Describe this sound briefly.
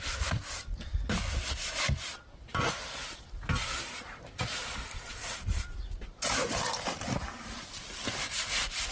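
Hand tools scraping and rubbing over a rough surface in long stretches, with sharp knocks between them.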